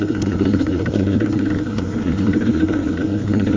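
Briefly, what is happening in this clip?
Electric potter's wheel running at a steady speed, its motor giving a constant hum.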